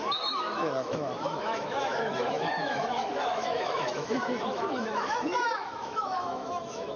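Many overlapping voices of children and adults shouting and chattering in a large indoor sports hall.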